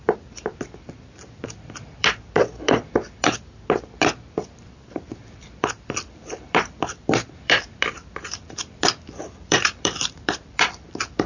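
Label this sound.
spoon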